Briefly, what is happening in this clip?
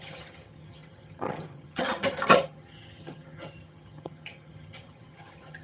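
Dishes being washed by hand in a stainless steel sink. Bowls clatter and knock against each other and the sink.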